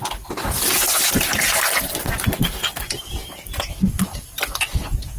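Pigs eating wet slop from a trough, with many small chomping and slurping clicks. A louder rushing, splashing noise comes about half a second in, and two short grunts about three and a half seconds in.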